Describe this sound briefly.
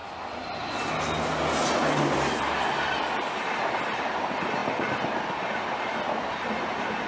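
Diesel locomotive passing at speed.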